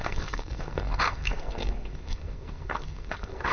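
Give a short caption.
Close-miked chewing: a person eating with many small wet mouth clicks and smacks, picked up by a clip-on microphone on the chest.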